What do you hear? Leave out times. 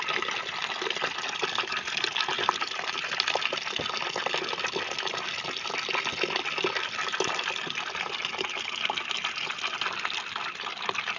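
A steady stream of water pouring into a metal bucket full of mushrooms, filling it with water.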